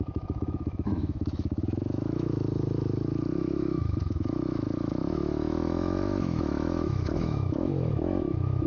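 Daytona 190 cc four-valve single-cylinder pit bike engine pulling away from low revs, then revving up and down under riding, with repeated drops in revs in the second half as the throttle is eased and opened again.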